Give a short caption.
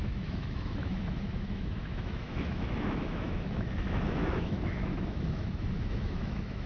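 Wind noise from air rushing over a hang glider's wing-mounted camera microphone in flight: a loud, steady rush that swells in short gusts several times.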